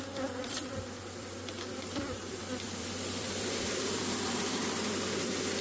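A large honeybee colony buzzing as a mass in an opened wall cavity, the buzz swelling louder about halfway through.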